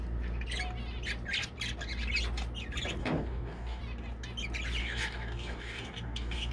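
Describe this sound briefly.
Budgerigars chattering and chirping in many short, busy calls. There are a few sharp knocks.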